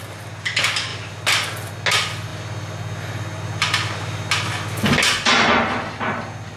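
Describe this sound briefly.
Nail gun driving nails into 2x4 loft joists: a series of sharp knocks at uneven intervals, over a steady low hum.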